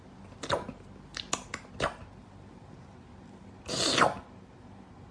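Cat licking its front paw: a few short, wet licking clicks, then a louder burst of noise about half a second long, about four seconds in.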